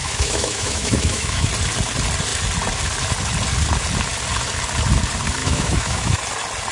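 Water splashing and sloshing in a stainless steel bowl as raw eels are rinsed and rubbed by rubber-gloved hands, with water pouring into the bowl at the start. The heavier low splashing stops about six seconds in.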